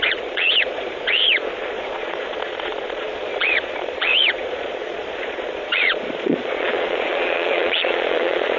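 A newly hatched osprey chick peeping while being fed: about six short, thin, high peeps, each rising then falling, spaced irregularly over a faint steady hiss. A sharp click sounds near the end.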